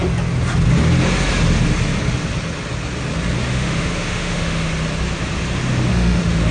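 Nissan Xterra SUV engine running under load as it climbs a flight of stairs, a steady low engine sound that swells slightly about half a second in.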